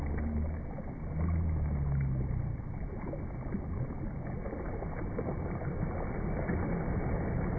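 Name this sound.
sea waves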